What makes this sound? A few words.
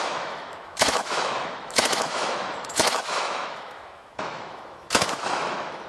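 gun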